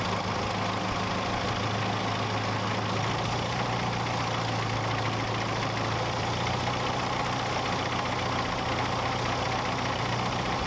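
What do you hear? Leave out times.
The de Havilland DH51 biplane's 120 hp Airdisco air-cooled V8 engine running steadily on a ground run, propeller turning.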